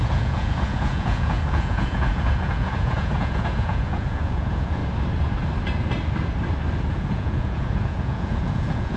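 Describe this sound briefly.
Freight train hauled by a VL-series electric locomotive rolling past steadily.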